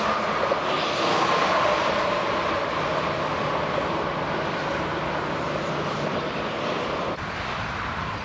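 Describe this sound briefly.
Highway traffic going by: a steady roar of tyres and engines, with the whine of passing vehicles sliding slowly down in pitch.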